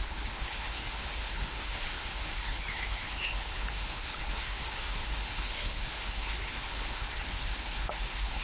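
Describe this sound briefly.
Steady hiss of light rain over a low, constant rumble.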